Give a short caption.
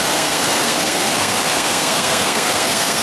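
Waterfall cascading over rock into a pool, a steady unbroken rush of water.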